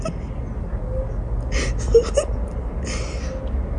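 Black British Shorthair kitten, about six weeks old, giving a few short mews.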